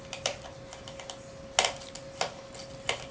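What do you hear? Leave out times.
Irregular small clicks and taps of a screwdriver and fingers on the plastic underside of a Dell Inspiron 1720 laptop while the single memory-cover screw is undone. A faint steady hum runs underneath.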